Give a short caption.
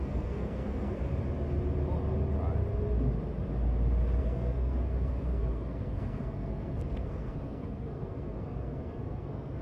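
Inside a New Flyer Xcelsior XD60 articulated diesel bus on the move.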